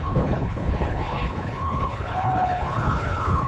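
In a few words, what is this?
fire engine siren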